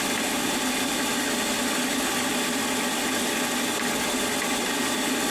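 Milling machine running steadily with a constant hum, with a few faint clicks.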